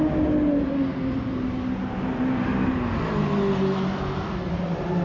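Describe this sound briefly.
Race car engines running hard on a circuit, their engine notes rising and falling as the cars accelerate, shift and pass.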